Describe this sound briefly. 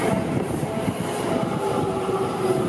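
A Seibu Ikebukuro Line electric commuter train passing close by on a curve.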